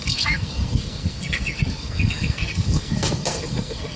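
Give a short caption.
Poultry calling: short high chirps in quick little runs, scattered throughout, over a low rumble.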